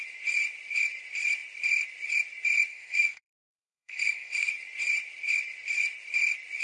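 Cricket chirping: a high, steady trill that swells about two to three times a second. It stops abruptly about three seconds in and starts again after a short silence.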